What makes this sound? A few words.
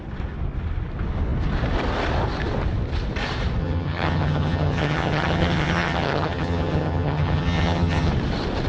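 wind noise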